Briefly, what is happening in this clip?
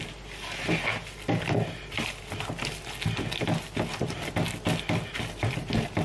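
Minced chicken mixture being squeezed and kneaded by hand in a plastic bowl.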